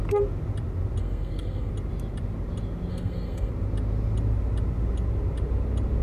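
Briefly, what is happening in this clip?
In-cabin sound of a Volkswagen Vento TSI's turbocharged petrol engine and tyres on the move, a steady low rumble.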